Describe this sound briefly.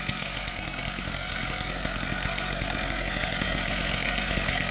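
Husqvarna K760 power cutter's two-stroke engine running steadily.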